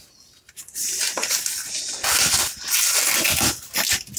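Cardboard mailer packaging being handled and pulled open: a run of short rustles and scrapes starting about a second in, after a moment of near silence.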